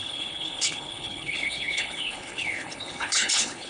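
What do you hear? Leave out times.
Vegetable curry simmering in a wok with a steady bubbling hiss.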